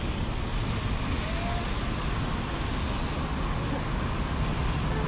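Steady city street noise: traffic hiss with a low rumble.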